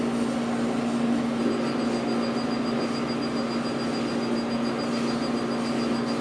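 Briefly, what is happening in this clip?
Laser hair-removal machine running with a steady hum.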